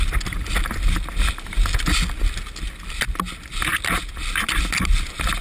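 Running footsteps crunching through snow, with an uneven run of low thuds and twigs and brush rustling and snapping against clothing and gear.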